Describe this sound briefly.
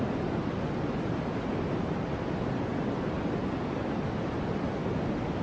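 Steady white noise, weighted toward the low end so it sounds like a soft, even rush, with no changes or events.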